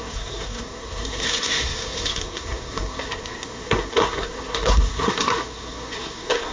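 Foil trading-card packs being handled and set down on a tabletop. A soft crinkle comes about one and a half seconds in. A few sharp taps and knocks follow from about four seconds, the loudest just before five seconds.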